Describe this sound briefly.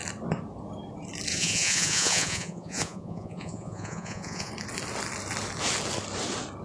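An adhesive detox foot patch being peeled slowly off the sole of a foot.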